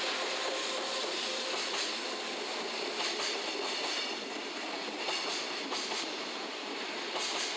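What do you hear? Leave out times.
Container freight train hauled by an EF210 electric locomotive passing: a steady rolling rumble from the container wagons' wheels.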